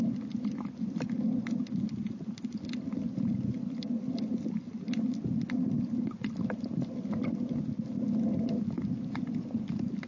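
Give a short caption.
Underwater ambience picked up by a submerged camera: a low, steady rumble of moving water with many faint scattered clicks and crackles.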